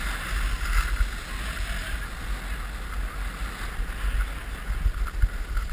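Skis sliding over packed snow with a steady hiss, and wind rumbling on the microphone as the skier moves.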